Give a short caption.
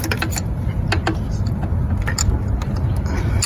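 Scattered light clicks and rubbing as a plastic coil-on-plug ignition coil with its rubber boot is pushed by hand down into a spark plug well, over a steady low rumble.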